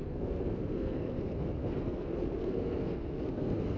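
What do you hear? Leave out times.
Steady, loud wind rumble on the microphone from the airflow of a tandem paraglider in flight, strongest in the low range, with no engine or other distinct sound.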